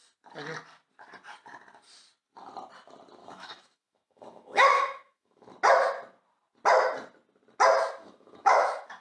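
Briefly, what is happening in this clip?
French bulldog growling and grumbling.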